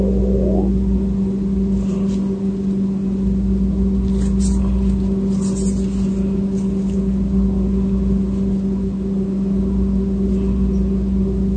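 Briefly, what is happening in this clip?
Steady low hum with a fainter higher tone above it, over a low rumble.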